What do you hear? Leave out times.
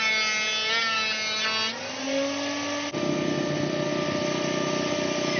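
Wen benchtop thickness planer running: a steady motor whine whose pitch sags and wobbles while the cutterhead takes a board.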